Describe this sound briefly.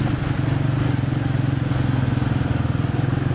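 Small motorcycle engine running steadily while riding, its pitch drifting slightly with the throttle, over the wash of tyres through floodwater.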